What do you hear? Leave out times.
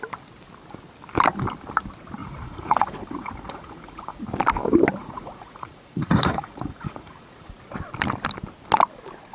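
Muffled underwater water noise picked up by a submerged camera.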